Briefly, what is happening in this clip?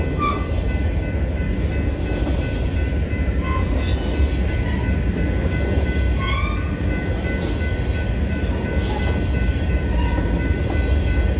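Freight train cars rolling past close by: a steady rumble of steel wheels on the rails.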